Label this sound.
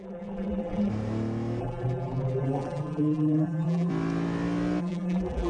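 car engine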